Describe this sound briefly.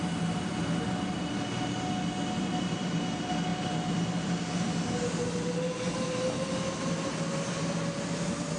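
JR West 500 Series shinkansen pulling away from the platform and accelerating past: a steady, loud rumble of wheels and running gear.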